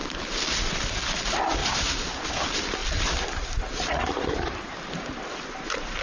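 Rhodesian Ridgeback play-growling while it mouths a pony's head, in short rough growls about two and four seconds in, over rustling grass and wind. A few light knocks come near the end.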